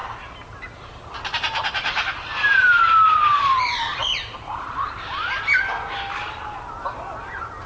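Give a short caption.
Birds chirping and trilling in a busy chorus, with a northern cardinal's clear whistles that slide down in pitch, repeated several times.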